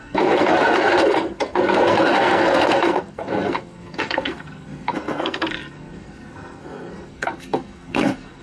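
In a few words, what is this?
sewing machine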